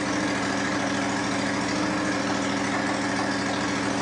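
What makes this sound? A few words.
motorcycle engine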